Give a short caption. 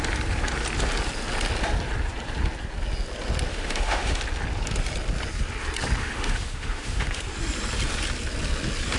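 Mountain bike rolling fast downhill on a dirt and gravel trail: tyres crunching over the surface and the bike rattling with many small knocks, under heavy wind buffeting on the microphone.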